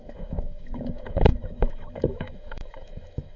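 Underwater sound picked up by a diver's action camera in its housing: a muffled water rumble with scattered knocks and bumps as the diver handles the speargun. The loudest is a sharp knock about one and a half seconds in.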